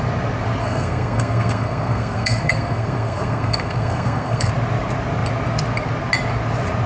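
Tableware clinking: utensils tapping plates and bowls, two sharp clinks about two seconds in and another near the end, over a steady low hum.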